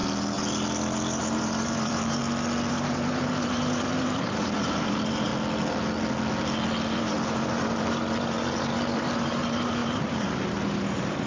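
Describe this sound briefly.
Indian Chieftain's V-twin with a 126 cubic-inch big bore kit, heard from the rider's seat, revving hard and rising in pitch under full throttle.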